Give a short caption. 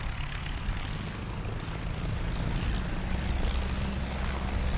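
Piston-engined propeller aircraft running with a steady low engine drone.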